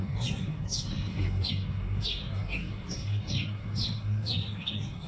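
A small bird chirping: faint, short, high chirps falling in pitch, repeated about twice a second.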